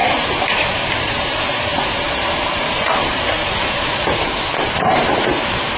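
Scattered light clicks and taps of a glass seasoning jar being shaken and tapped out over a skillet of noodles, with one sharper click just before the end.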